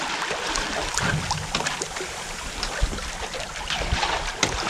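Water rushing and splashing along the hull of a Westsail 32 sailboat under sail, with crackly spatters of spray. Wind buffets the microphone in low rumbles now and then.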